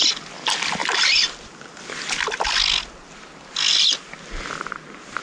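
Fly line being stripped in by hand, several short hissing pulls about a second apart.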